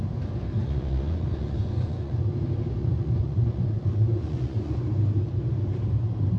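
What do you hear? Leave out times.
Steady low rumble inside a moving STIB TNG tram: wheels and running gear on the rails, heard from the passenger cabin.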